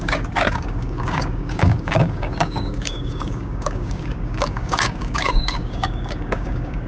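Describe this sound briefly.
A Great Pyrenees crunching and chewing ice cubes.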